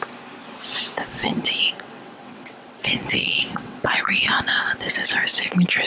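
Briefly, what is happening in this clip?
Soft ASMR whispering close to the microphone.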